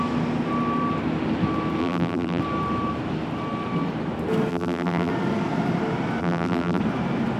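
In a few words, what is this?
backup alarm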